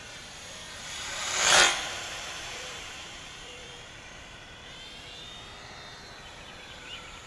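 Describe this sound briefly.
HobbyZone Champ RC plane's small electric motor and propeller whining, its pitch rising and falling as the plane circles.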